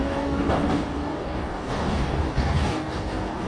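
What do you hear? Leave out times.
Yamanote Line electric train running, heard inside the passenger car: steady running noise with a motor whine that slowly rises in pitch as the train gathers speed.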